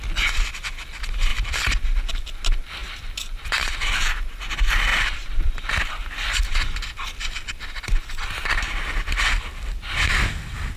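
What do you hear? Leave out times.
A climber panting hard in rhythmic breaths while kicking steps and planting an ice axe in steep snow, the axe and boots crunching and scraping into the snow, with a few sharp knocks.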